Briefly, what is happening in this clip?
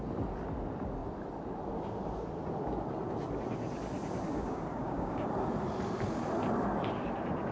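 Low, continuous jet rumble of a formation of military jets flying past overhead, slowly growing louder.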